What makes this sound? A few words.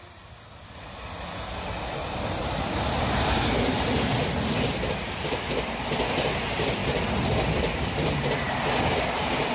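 passenger train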